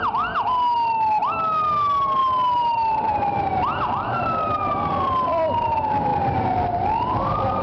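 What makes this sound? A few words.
siren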